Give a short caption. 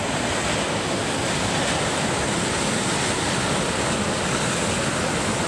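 Ocean surf: waves of about 3 to 5 feet breaking and washing against the cliffs in a steady rush, with some wind on the microphone.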